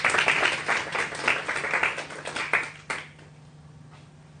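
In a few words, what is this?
applause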